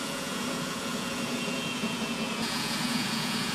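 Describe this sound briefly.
Cordless drill running as it drills into a plywood panel.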